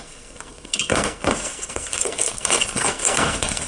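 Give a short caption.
Utility knife slitting the packing tape along the seam of a large cardboard box: irregular crackles and scrapes of tape and cardboard.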